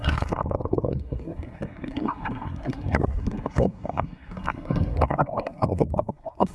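Water sloshing and gurgling around an action camera as it dips in and out of the sea and goes under: muffled bubbling with many irregular knocks and splashes. Near the end this gives way to a steady hiss.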